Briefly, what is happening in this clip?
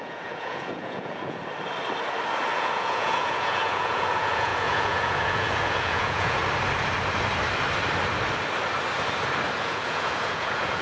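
A container freight train hauled by G class diesel-electric locomotives passing close by.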